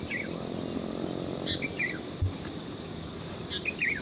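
A bird calling repeatedly, one short phrase of a high note followed by quick falling chirps about every two seconds, over a steady high insect drone in the open countryside. A brief low bump comes about two and a half seconds in.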